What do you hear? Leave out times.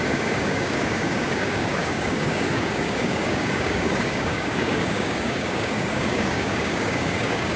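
Gega mountain river rushing over boulders in white-water rapids, a steady, even rush of water.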